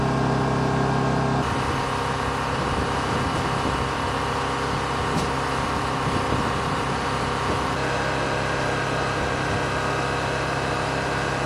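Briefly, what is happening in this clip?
Turboprop military transport aircraft engines and propellers droning steadily.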